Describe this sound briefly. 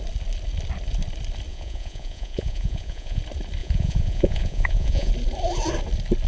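Underwater ambience.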